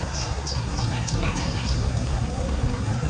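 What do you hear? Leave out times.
Small songbirds sing short high trilled phrases a few times over a low steady rumble.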